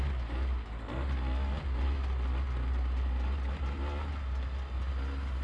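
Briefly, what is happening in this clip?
Dirt bike engine running and revving up and down repeatedly.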